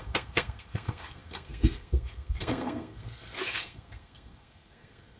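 A run of clicks and knocks with a couple of low thumps, then a short swish about three and a half seconds in: a glass shower door and its metal frame being handled and swung open in a small bathroom.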